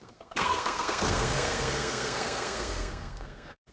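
Car starter motor cranking the engine for about three seconds. It begins about half a second in and dies away shortly before the end.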